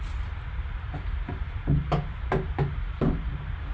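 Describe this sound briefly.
A shrink-wrapped trading-card box being handled, turned over and set down on a table: a series of short rustles and knocks.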